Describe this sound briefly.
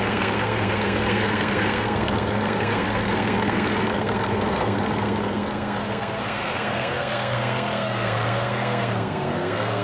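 Lifted pickup mud truck's engine running hard at high revs, a steady drone as the truck churns through deep mud.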